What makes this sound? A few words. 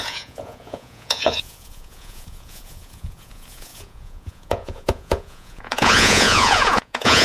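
blender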